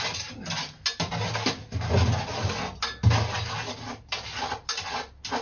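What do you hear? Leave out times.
An old shovel scraping ash and cinders out of the metal ash pan under a portable steam engine's firebox.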